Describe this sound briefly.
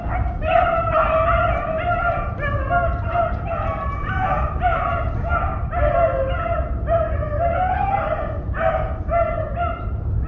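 A pack of beagles baying and bawling together, several voices overlapping in continuous, repeated calls: the hounds giving tongue as they run a rabbit's trail. A steady low rumble sits underneath.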